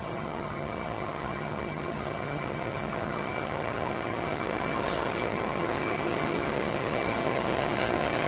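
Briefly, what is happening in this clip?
Class 66 diesel-electric locomotive and its freight train rolling very slowly past.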